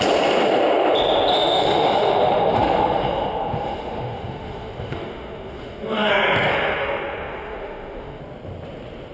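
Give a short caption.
Racquetball play: sharp cracks of the ball striking racquet, walls and floor, echoing in the enclosed court.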